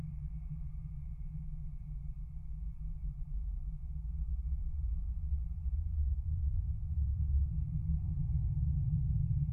temporary sonic intrusion into into the cityscape. some new building surrounded by metallic fence. lowest drone recorded with LOM geophone.
Utenos apskritis, Lietuva, 6 February